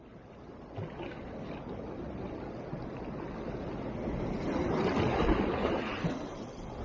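Sea waves washing and breaking against rocks, a wave swelling to its loudest about four and a half to five and a half seconds in, then easing.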